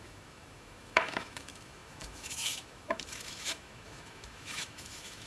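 A sharp tap about a second in, then short bursts of crinkling from crumpled aluminium foil as a soldering iron's tip is worked against it and the iron is laid down on it.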